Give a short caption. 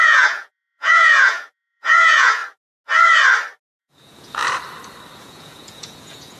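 Calls from several animals in turn.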